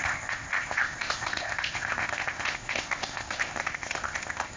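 A small group of people clapping: many separate, uneven hand claps rather than a dense wash of applause.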